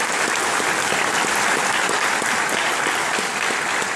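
Audience applause: many people clapping together in a dense, steady mass of claps.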